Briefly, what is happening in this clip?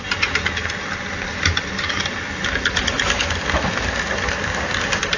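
Model DB Class 111 electric locomotive running on model railway track: a faint motor and gear whine with irregular clicking of the wheels over rail joints and points.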